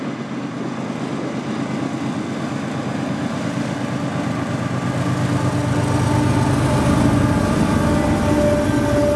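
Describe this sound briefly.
Union Pacific freight train's diesel locomotives approaching.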